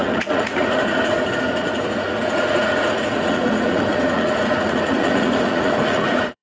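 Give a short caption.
Pillar drill press running with a steady motor whine, its bit grinding through the friction lining of a truck clutch plate.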